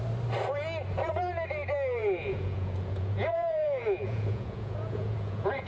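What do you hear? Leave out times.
A man's voice shouted through a handheld megaphone in short phrases with long swoops of pitch, thin and tinny, over a steady low hum of street traffic.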